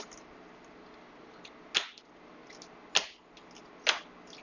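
Panini Prizm basketball cards being flipped through by hand: three short, crisp swishes as one card is slid off the next, about a second apart.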